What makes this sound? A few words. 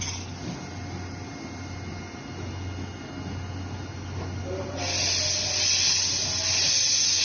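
steam locomotive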